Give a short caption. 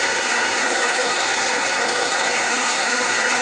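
Electric winch motor running steadily under load, reeling rope onto its drum as it pulls a Sea-Doo personal watercraft up the loading rails. A steady hum with several fixed tones that holds at one pitch throughout.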